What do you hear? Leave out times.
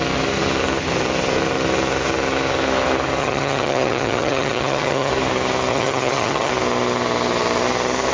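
Volvo FH16 supersport pulling truck's diesel engine running flat out under full load as it drags a weight-transfer sled down the track, a steady, rough, high-revving note.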